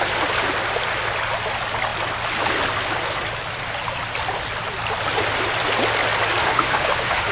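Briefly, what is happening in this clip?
Small waves lapping on a beach.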